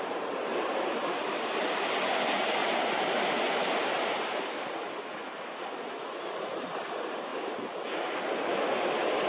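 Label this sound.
surf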